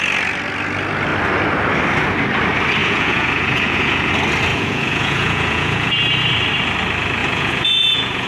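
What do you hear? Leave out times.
Case IH JX55T tractor engine running steadily while its hydraulic tipping trolley is raised to dump soil.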